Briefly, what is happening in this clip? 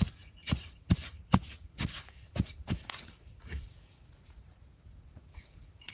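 Hand digging in dry, crumbly soil to uncover wild yam tubers.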